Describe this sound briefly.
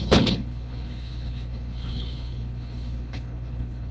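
Steady low electrical hum on a room surveillance recording.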